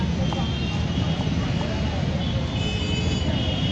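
Steady low rumble of city street traffic, with a few faint knife taps as a tomato is sliced on a wooden chopping board.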